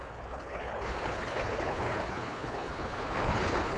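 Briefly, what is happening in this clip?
Sea waves washing, with wind.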